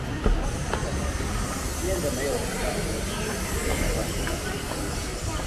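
Street ambience with voices of passers-by in the background and a low rumble, and a steady high hiss that comes in about a second in.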